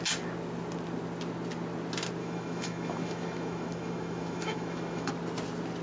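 Duct tape being handled to seal a box: a short, sharp rip of tape about a third of a second in, then scattered light rustles and ticks.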